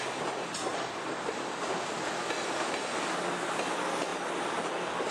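Amtrak Pacific Surfliner bilevel passenger cars rolling slowly past along the platform: a steady rolling noise of wheels on rail, with a sharp click about half a second in and a brief faint wheel squeal near the end.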